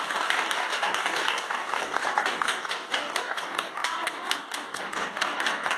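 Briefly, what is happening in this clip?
A small group applauding: many hands clapping quickly and continuously.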